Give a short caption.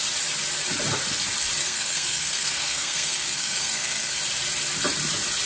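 Bathroom sink tap left running, a steady hiss of water, with a few faint brief knocks now and then.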